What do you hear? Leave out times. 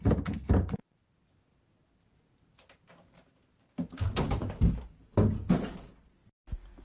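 A cat batting at a clear plastic flap door from inside an enclosure.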